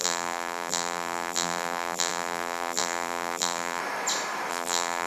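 A small animal chirping: a short, high chirp repeated steadily about every two-thirds of a second, about eight times, over a faint outdoor hiss.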